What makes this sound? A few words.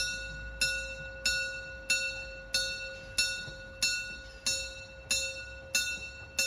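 bell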